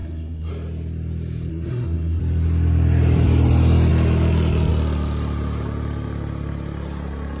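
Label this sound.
motorbike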